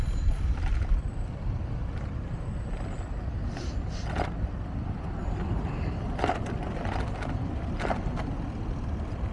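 Steady low rumble of wind and rolling noise from a moving bicycle, with a handful of short sharp clicks scattered through it.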